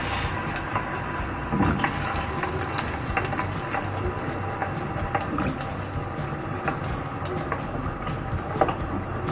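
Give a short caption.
Sweet potato sticks deep-frying in hot oil.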